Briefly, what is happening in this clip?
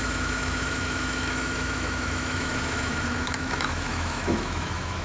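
BMW E46's M52TU 2.5-litre straight-six petrol engine idling steadily, with a few faint clicks scattered through.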